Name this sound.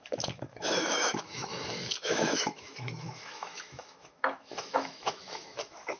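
noodle slurping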